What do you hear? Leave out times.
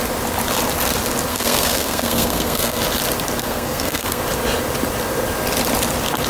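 Hands in disposable plastic gloves tearing fried chicken apart: the plastic crinkles and the meat and skin tear with crackling, in irregular bursts of sharp clicks.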